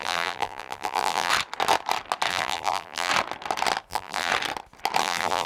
Sound effects > Objects / House appliances
Pills rattling
Stereo recording of pills rolling around in container. Moved by hand
container, rattling, bottle, pills